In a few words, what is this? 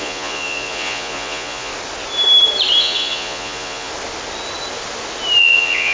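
bird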